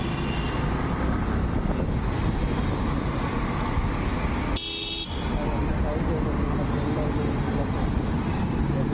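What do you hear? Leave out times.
Dense city traffic: engines running and road noise close by, with many short horn toots from surrounding vehicles scattered throughout.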